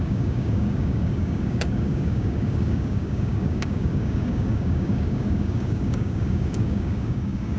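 Steady roar of a Boeing 787-9 airliner cabin in flight, low-pitched and unchanging, with a few faint clicks scattered through it.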